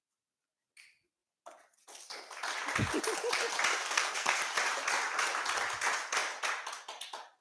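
A small audience clapping for about five seconds, starting about one and a half seconds in, with a short voice sound about a second after the clapping begins.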